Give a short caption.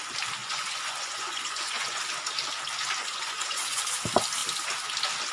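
Steady hiss of background noise under the light rustle of a plastic courier mailer being handled and cut open with scissors.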